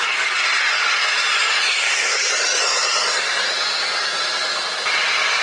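OO gauge model train running past: a steady hissing rush from the wheels on the track and the locomotive's DCC sound. The sound drops slightly, then jumps back up abruptly about five seconds in.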